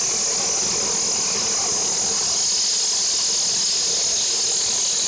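Artificial rice production line machinery running steadily: an even machine noise with a constant high-pitched hiss over it.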